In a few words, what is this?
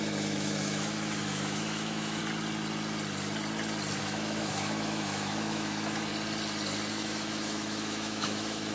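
chainsaw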